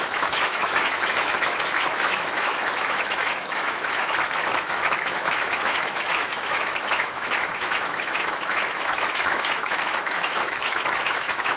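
Large audience applauding: sustained, even clapping from a hall full of delegates.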